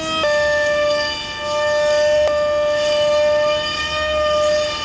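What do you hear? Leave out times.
RC model jet's motor and propeller running at high throttle: a steady, high whine with many overtones.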